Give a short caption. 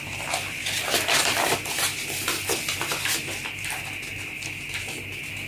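Sheets of paper being handled and shifted on an exercise book, rustling in two longer stretches, with scattered light taps and scrapes of a pen and plastic ruler. A faint steady high-pitched hiss runs underneath.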